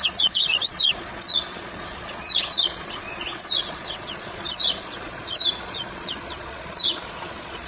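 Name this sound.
white-eye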